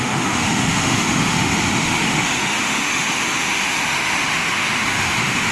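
Sea surf breaking and washing up a pebble beach: a steady, even rush of water noise.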